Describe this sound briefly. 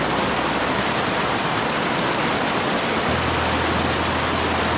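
River rapids rushing steadily over rocks, a loud constant wash of whitewater.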